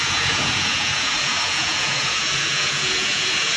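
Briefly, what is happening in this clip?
Small toy quadcopter hovering, its four motors and propellers making a steady whirring hiss with a faint high whine.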